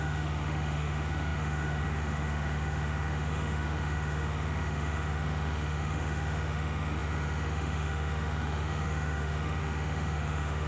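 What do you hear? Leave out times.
Ursus tractor's diesel engine running at a steady speed while pulling tillage gear across a field.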